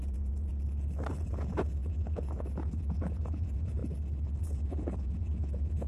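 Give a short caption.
Cab interior of a moving EMD SD24 diesel-electric locomotive: its 16-cylinder 567 diesel engine gives a steady low drone, with scattered knocks and rattles from running over rough track.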